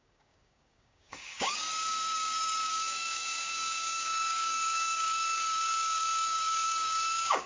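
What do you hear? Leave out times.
Power ratchet spinning out the last bolt that holds the truck engine's fan hub.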